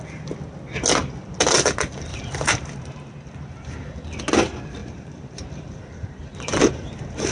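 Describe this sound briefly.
A knife cutting the packing tape on a stiff cardboard shipping tube, with the cardboard being handled: irregular sharp crackles, scrapes and taps, a dozen or so spread out with pauses between them.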